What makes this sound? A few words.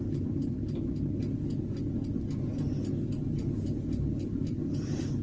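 ticking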